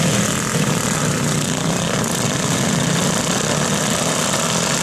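Several racing garden tractors with their small engines running together in a steady drone.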